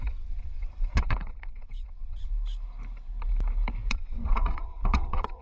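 Wind buffeting a bicycle-mounted camera's microphone as the bike rolls along, with frequent sharp clicks and rattles from the bicycle. Voices are heard in the background.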